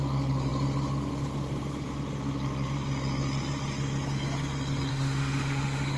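Kubota DC105X rice combine harvester running steadily as it harvests, a constant engine drone with a low hum.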